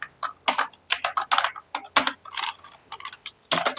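Computer keyboard keys clicking as someone types terminal commands, in irregular runs of keystrokes with short pauses between them.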